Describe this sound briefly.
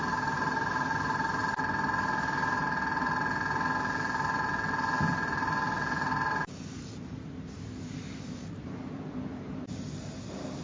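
Airbrush spraying paint.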